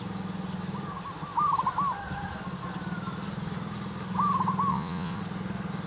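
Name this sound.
rooster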